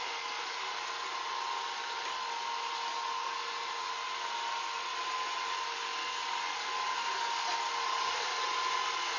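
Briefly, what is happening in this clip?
An older-model iRobot Roomba robot vacuum running, with a steady motor whine.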